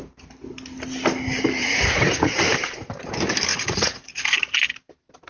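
Handling noise: rustling with scattered clicks and light metallic clinks, busiest toward the middle and quieter near the end.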